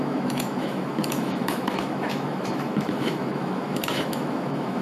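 Scattered, irregular clicks of a computer mouse and keyboard being worked at a desk, about a dozen short sharp clicks, over a faint steady hiss.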